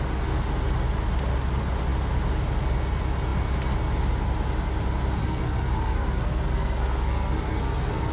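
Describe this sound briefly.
Steady low rumble of an idling truck engine.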